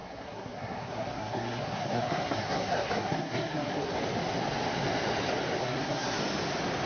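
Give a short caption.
Metro-North commuter train coming into the station and running past along the platform.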